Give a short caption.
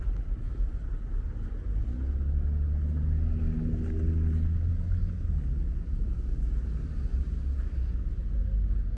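Street traffic: a steady low rumble of vehicles.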